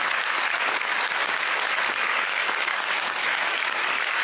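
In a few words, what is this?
applause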